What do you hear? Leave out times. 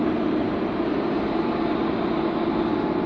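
Indian Railways train at standstill with its engine running steadily.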